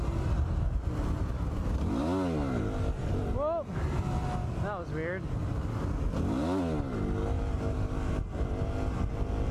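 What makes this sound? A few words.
motorcycle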